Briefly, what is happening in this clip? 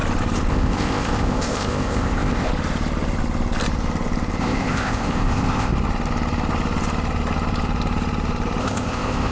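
Small engine running steadily at one speed, with scattered light clicks and knocks over it.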